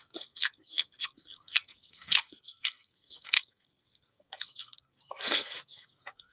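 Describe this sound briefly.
A man chewing and smacking his lips on a mouthful of rice and fried vegetables, close to the microphone.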